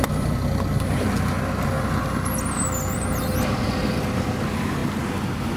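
Light aircraft's piston engine and propeller running steadily with wind rushing past, a loud, even, low drone.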